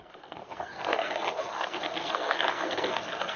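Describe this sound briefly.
Plastic wheels of a string-towed train of toy dump trucks rolling over rough asphalt, a steady rolling noise.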